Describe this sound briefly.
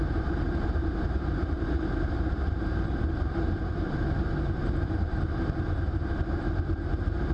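Indoor vertical wind tunnel running at flying speed: a steady, unbroken roar of rushing air and fans with a deep rumble and a steady hum, heard from inside the flight chamber.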